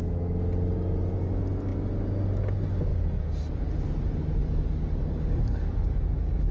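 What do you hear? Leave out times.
Dacia Logan MCV's 1.6-litre 16-valve four-cylinder engine pulling steadily in gear, heard from inside the cabin over a strong low road rumble.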